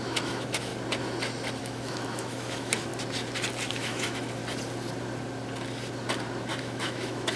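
Soft irregular clicks, taps and rustles of gloved hands handling a hollow papier-mâché coconut and brushing decoupage medium onto it, over a steady low hum.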